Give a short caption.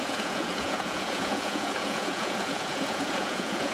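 A small forest waterfall and stream rushing steadily, a continuous hiss of falling water.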